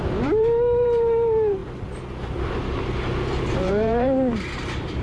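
A person's long, drawn-out vocal calls over the steady low hum of a scooter engine running at low speed. The first is held for over a second and falls away at its end; a shorter one about three and a half seconds in rises and falls.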